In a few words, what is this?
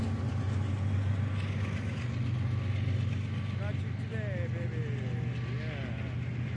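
freight train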